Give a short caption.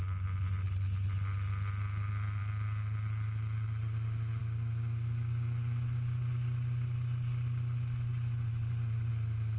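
Honda CB1000R's inline-four engine running at a steady cruise under a constant rush of wind noise.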